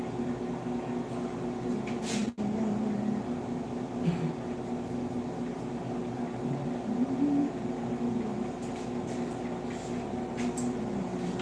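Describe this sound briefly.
Electric hair clipper running with a steady buzz, with a few sharp clicks along the way.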